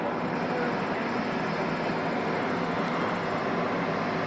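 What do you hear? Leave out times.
Steady machinery drone and hiss from a Great Lakes steamship passing close by, with a constant low hum underneath and no change in level.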